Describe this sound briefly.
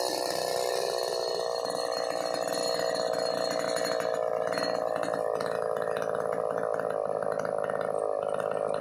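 Homelite XL123 two-stroke chainsaw running steadily at high revs.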